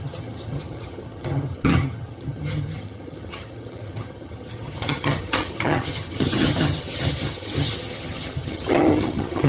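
A large cardboard box being handled and turned over on a table: a thump about one and a half seconds in, cardboard scraping and rustling from about four and a half seconds in, then two more thumps near the end.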